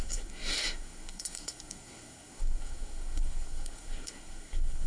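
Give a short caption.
Small plastic Lego pieces, including 1x1 round plates, clicking and clattering as they are handled and snapped together by hand: irregular sharp clicks with occasional soft knocks, over a faint steady electrical hum.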